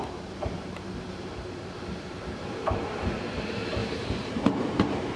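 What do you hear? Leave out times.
Tobu 500 series Revaty electric train pulling out of the station past the platform, its wheels clacking over rail joints and points.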